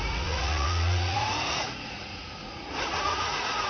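Maruti Suzuki Alto 800's small three-cylinder petrol engine revving hard while its front wheel spins in deep mud, the car stuck fast. The revs climb, drop off just before two seconds in, then rise again near the end.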